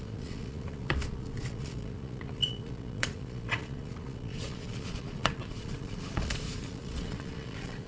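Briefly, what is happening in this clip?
Hands handling paper envelopes and binding thread: scattered light rustles, scrapes and small clicks and taps, over a steady low hum.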